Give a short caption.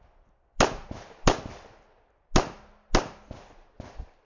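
Some twenty pistol shots from a stainless Dan Wesson PM7 1911 in .45 ACP, fired singly and in quick pairs during a timed IDPA course of fire. Between strings there is the rustle and scuffing of the shooter moving.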